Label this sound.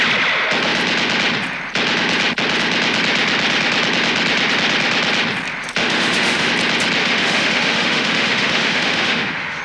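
machine gun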